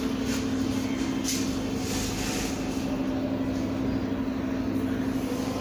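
Steady mechanical hum with one constant low drone, holding an even level throughout.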